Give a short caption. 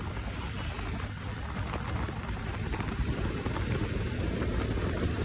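Wind rushing over the microphone of a motorcycle riding at speed, with engine and road noise underneath, steady throughout.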